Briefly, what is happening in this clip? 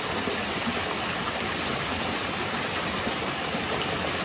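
Small waterfall and creek water rushing steadily over boulders into a rocky pool.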